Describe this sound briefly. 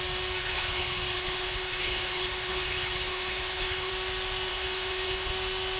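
Dremel rotary tool with a thin cut-off disc cutting through a Wi-Fi card's circuit board.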